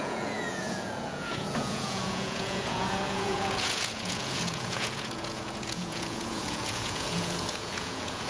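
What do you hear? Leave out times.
Vacuum powder conveyor drawing PVB resin powder up a suction hose.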